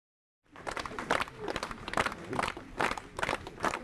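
A crowd clapping in unison, a steady beat of about two and a half claps a second, starting about half a second in.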